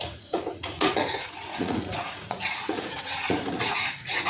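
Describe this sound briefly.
A steel spoon stirs and scrapes around a stainless steel pot of thick, boiling passion fruit jam that has reached setting consistency.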